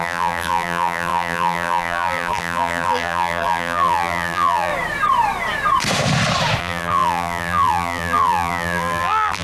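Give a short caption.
Black-powder muskets firing in ragged volleys.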